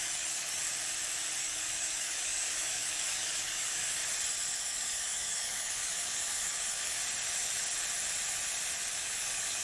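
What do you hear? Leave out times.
A power tool abrading the steel blade of tailor's shears to resurface it, making a steady, even, high-pitched grinding hiss. A faint motor hum comes and goes under it.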